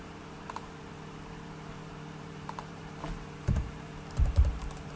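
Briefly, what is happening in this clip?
Typing on a computer keyboard: a few faint clicks.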